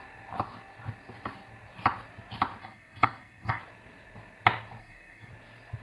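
Kitchen knife chopping a yellow bell pepper on a wooden cutting board: about ten faint knocks of the blade on the board at an uneven pace.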